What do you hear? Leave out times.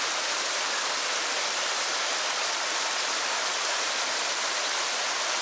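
Shallow rocky stream running over small cascades: a steady, even rush of flowing water.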